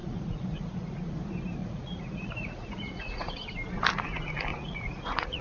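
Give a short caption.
Outdoor ambience: small birds chirping off and on over a low, steady background rumble.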